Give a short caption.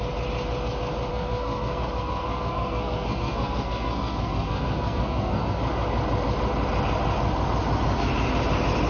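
Serbian Railways diesel locomotive running as it draws slowly nearer with a train of tank wagons. Its engine drone carries a steady whine, and it grows gradually louder throughout.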